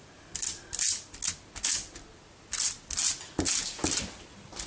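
A metal fork pricking puff pastry pockets on a paper-lined baking tray: a series of sharp, irregular clicks and taps, some in quick pairs, as the tines go in.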